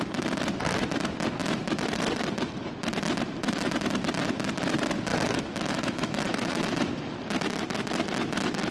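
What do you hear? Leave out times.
Aerial firework shells bursting in a display.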